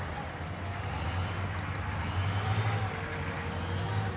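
Heavy armored military vehicles driving through loose sand, their engines running with a steady low drone.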